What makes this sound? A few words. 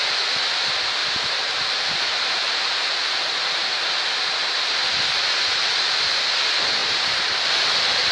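rain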